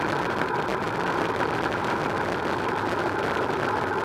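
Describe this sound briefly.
Steady road and movement noise from a bicycle rolling along a city street, with a few brief louder bursts of noise through the ride.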